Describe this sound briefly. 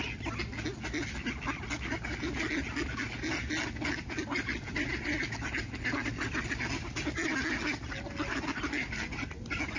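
A flock of mallard ducks quacking without pause, many calls overlapping.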